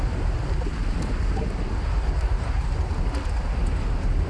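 Wind buffeting the microphone on a ship's open deck: a steady, fluttering low rumble with an even rushing hiss over it.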